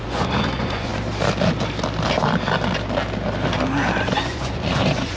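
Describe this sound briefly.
Scattered rubbing and light knocks of a vinyl car seat cover being worked into the seat by hand, over a steady low hum, with brief snatches of low talk.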